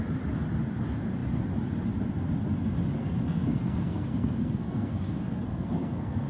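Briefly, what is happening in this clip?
Freight train of tank cars, a covered hopper and gondolas rolling past on the rails, a steady low noise of steel wheels on track.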